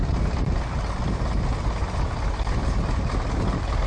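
Ursus C-360 tractor's diesel engine running steadily.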